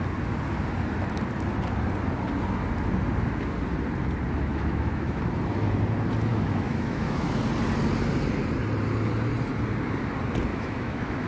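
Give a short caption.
Road traffic: passing cars make a steady rumble of engines and tyres.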